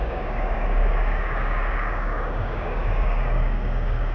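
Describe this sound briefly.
A car passing on a wet road.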